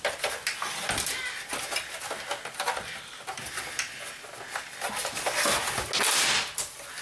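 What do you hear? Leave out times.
Xbox 360 plastic casing and metal chassis being pried apart with a flathead screwdriver and handled: irregular clicks, snaps and knocks of plastic and sheet metal.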